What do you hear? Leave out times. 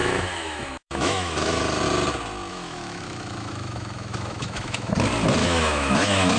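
Dirt bike engines revving up and down as riders pass one after another, each engine rising and falling in pitch as it accelerates and backs off. The sound breaks off abruptly a few times.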